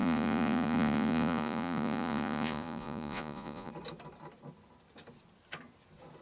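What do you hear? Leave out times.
Light metal clicks and taps as the workpiece is lined up under the drill.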